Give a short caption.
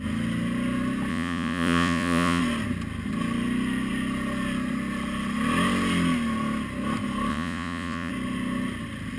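Quadzilla X8 quad's V-twin engine idling.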